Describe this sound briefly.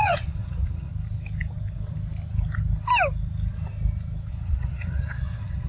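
Steady high-pitched insect drone over a low rumble.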